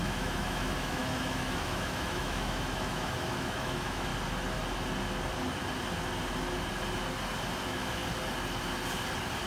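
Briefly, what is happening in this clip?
Class 185 Siemens Desiro diesel multiple unit moving out along the platform, its Cummins diesel engines running under power with a steady, loud drone.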